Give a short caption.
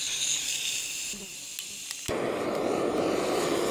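Dry twigs and kindling being handled and snapped.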